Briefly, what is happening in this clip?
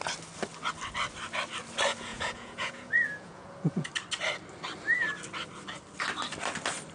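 Staffordshire bull terrier puppy panting as it plays with a ball, amid a steady run of irregular sharp clicks and knocks.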